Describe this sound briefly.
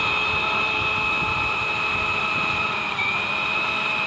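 Electric mixer-grinder running at full speed, blending mango with ice and milk in its jar.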